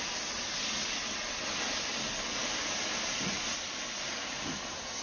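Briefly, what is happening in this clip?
Steam locomotive pulling a train away with its cylinder drain cocks open.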